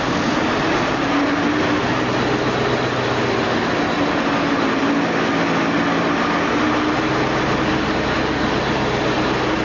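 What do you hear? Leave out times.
Cabin running sound of a 1997 Isuzu KC-LV380N city bus: the Isuzu diesel engine running loud, its pitch rising and falling several times as the bus speeds up and slows, over steady road noise.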